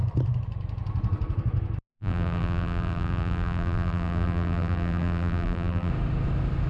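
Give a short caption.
Motorcycle engine running steadily at cruising speed with a constant low hum.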